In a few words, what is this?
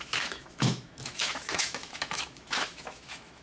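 magazine pages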